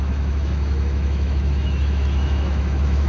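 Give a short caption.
Steady low motor hum.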